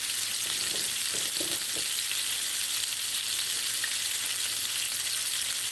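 Battered onion rings deep-frying in hot oil in a cast-iron skillet: a steady sizzle.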